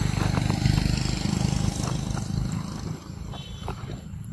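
Engine of a passing vehicle running close by, then fading away over about three seconds, with a few faint clicks over it.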